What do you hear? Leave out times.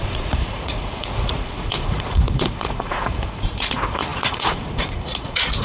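Scattered sharp clicks and crackles: a wood fire crackling in a fire pit, with long metal tongs and a lid lifter clinking against a cast iron Dutch oven and its charcoal-topped lid.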